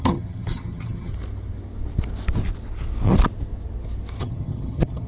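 Footsteps on wooden steps and knocks from the handheld phone being carried, over a steady low rumble, with a heavier thump about three seconds in.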